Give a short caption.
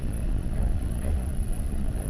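TTC Line 2 subway train running through the tunnel, heard from inside the car: a steady low rumble of wheels on the track.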